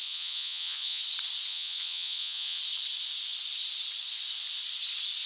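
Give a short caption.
Chorus of cicadas: a dense, high-pitched shrill that swells and fades in slow pulses, with a few faint ticks now and then.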